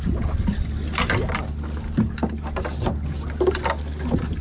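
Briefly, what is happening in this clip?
A fishing boat's inboard engine running steadily at a low, even pitch, with scattered knocks and clatters on deck.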